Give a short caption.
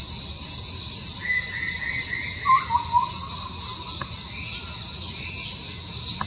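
A steady, shrill insect chorus with a fast pulse runs throughout.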